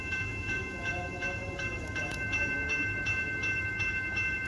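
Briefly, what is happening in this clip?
Siemens Nexas electric suburban train running along the platform as it pulls out. A low rumble of the carriages rolling past sits under a steady high-pitched whine of several held tones.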